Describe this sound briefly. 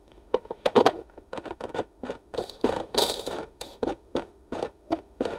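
Clicks, knocks and scrapes of plastic and metal parts being handled as a roller spindle is fitted into the housing of a Parkside PLV 1500 B1 electric scarifier/aerator.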